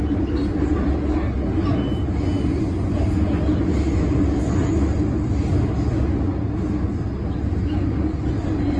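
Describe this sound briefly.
MTR M-train electric multiple unit running through a tunnel, heard from inside the car: a steady low rumble of wheels on rail under a motor tone.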